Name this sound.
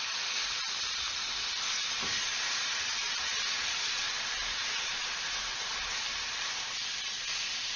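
frying meat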